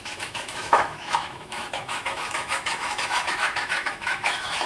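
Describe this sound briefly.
Scissors cutting a circle out of a sheet of paper: a quick run of snips and rasping cuts, with the paper rubbing as it is turned.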